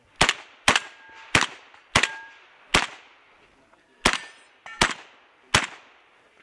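Nine shots from a semi-automatic AK-pattern 12-gauge shotgun fired in quick succession, roughly half a second to a second apart, with a longer pause after the fifth. Each shot is loud and sharp with a short echo.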